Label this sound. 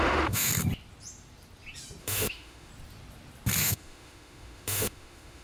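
toy motor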